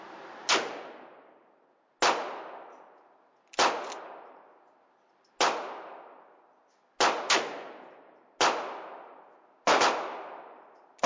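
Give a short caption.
Gunshots at an indoor shooting range, a 12-gauge pump-action shotgun firing low-recoil slugs among them.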